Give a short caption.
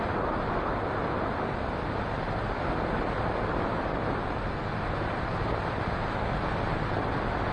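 Light aircraft's propeller engine running steadily in level flight, a constant low drone under heavy wind rush on the microphone.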